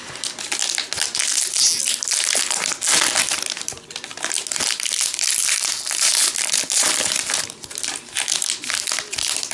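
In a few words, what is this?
foil wrapper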